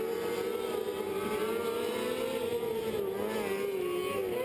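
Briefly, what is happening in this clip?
Several winged outlaw karts' engines running hard at high revs. Their pitches overlap and rise and fall as the karts lap and come through the turn.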